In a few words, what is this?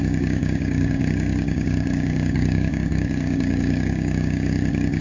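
car engine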